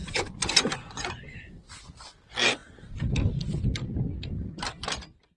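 Waterproof fabric flapping and snapping in the wind right beside the microphone, several sharp rustling snaps, with gusts rumbling on the microphone in the second half. The sound cuts off shortly before the end.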